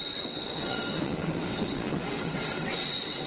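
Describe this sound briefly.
Passenger coaches running on the line, heard from an open carriage window: a steady rumble of wheels on rail with scattered clicks over rail joints.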